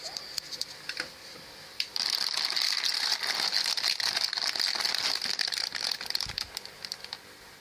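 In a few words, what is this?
plastic bag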